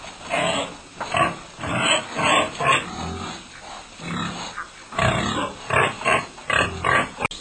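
A farm animal calling in a quick run of short, repeated calls, several a second, which cuts off abruptly near the end.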